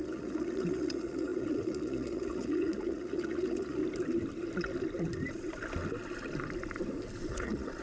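Underwater water noise heard through a submerged camera: a steady muffled rumble with scattered small clicks.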